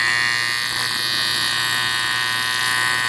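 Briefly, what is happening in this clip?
AC TIG welding arc buzzing steadily as aluminium is built up on a Harley twin cam cylinder head.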